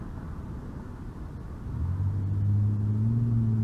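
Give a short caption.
Low, steady engine drone from distant motor traffic over outdoor background noise.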